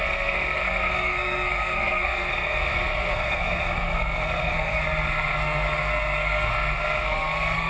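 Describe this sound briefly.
Yamaha FZ1's inline-four engine running at speed. Its note rises and falls with the throttle through the bends.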